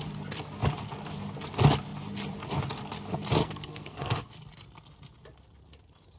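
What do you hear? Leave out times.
Whirlpool front-loading washing machine running with its door open: the drum rests with water trickling in.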